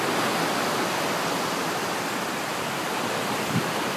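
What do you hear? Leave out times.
Small surf breaking and washing up a sandy beach: a steady hiss that slowly swells and eases as the waves come in.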